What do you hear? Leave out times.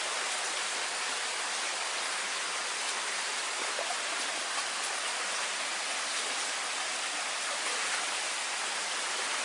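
Shallow stream running and rippling over rocks, a steady rushing.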